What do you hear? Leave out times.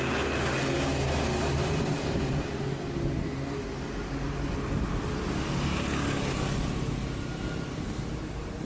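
Cars driving past on the road one after another.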